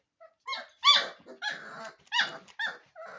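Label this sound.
puppies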